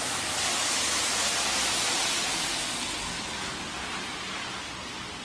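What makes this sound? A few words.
rain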